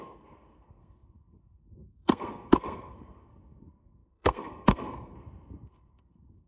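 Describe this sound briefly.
Handgun fired in quick double taps.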